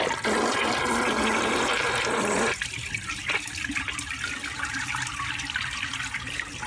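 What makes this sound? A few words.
toilet flush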